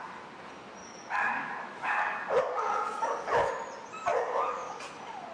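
Dogs barking and yipping in play: a quick string of about seven short barks between one and five seconds in, then one more at the end.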